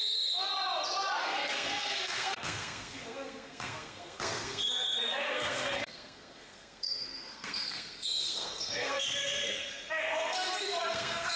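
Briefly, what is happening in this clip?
Basketball game in a gym: a ball bouncing on the hardwood court among players' voices and calls, all echoing in the large hall.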